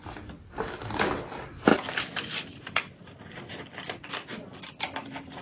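Small scissors snipping through thin craft paper in an irregular run of short cuts, with the sheet rustling between snips. One sharper click about one and a half seconds in.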